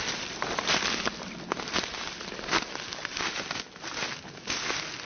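Footsteps crunching through dry leaf litter, with brush and twigs scraping past the walker. The result is an irregular run of crackling, crinkling rustles.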